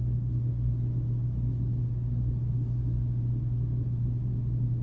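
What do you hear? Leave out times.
Steady low rumble and hum of a car driving slowly, heard from inside the cabin.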